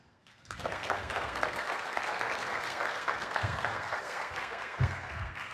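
Audience applauding: the clapping starts about half a second in, holds steady and dies away near the end.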